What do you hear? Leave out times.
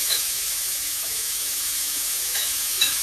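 Sliced mushrooms sizzling in a frying pan on a gas stove, with a spoon scraping and clinking irregularly against the pan as they are stirred.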